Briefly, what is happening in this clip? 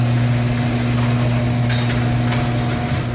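Overhead garage door opener motor running with a steady hum as it lifts a foam-insulated sectional garage door, with a few clicks and knocks from the door sections and rollers in the track. The door travels smoothly, with no binding from the added insulation.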